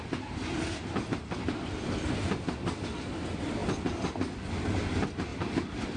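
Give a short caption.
Coal hopper cars of a freight train rolling past, wheels clicking over rail joints with a steady rumble and rattle.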